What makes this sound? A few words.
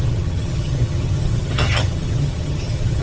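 room hum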